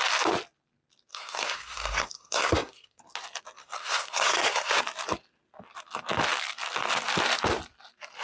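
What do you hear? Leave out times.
Plastic bubble wrap around a package crinkling and crunching as it is handled, in irregular bursts with a few short pauses.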